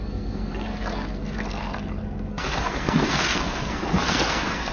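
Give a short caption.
A few short splashes in shallow water as a released sea bass is let go by hand, over a steady low hum.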